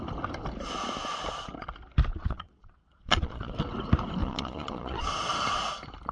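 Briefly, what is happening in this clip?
Scuba diver breathing through a regulator underwater.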